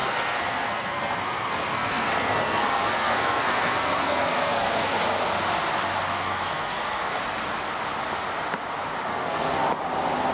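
A motor vehicle running: a steady rushing noise with a low hum underneath.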